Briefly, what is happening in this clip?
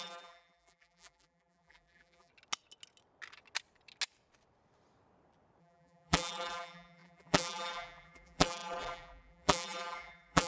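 SCCY 9mm compact pistol firing a quick string of about ten shots.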